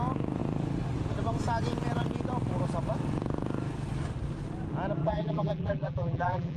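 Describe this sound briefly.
Motorcycle engine running steadily while riding, a continuous low rumble with road and wind noise. A voice speaks off and on over it.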